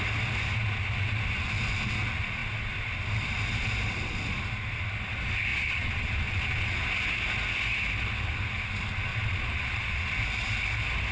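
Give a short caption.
Wind buffeting the microphone of a body-worn action camera: a steady low rumble.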